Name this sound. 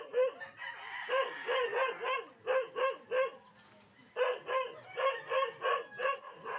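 dog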